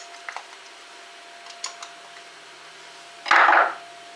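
Small metal clicks of a screwdriver working the balancing-weight screws on a grinding wheel's flange, then a single loud clatter with a thud about three and a half seconds in.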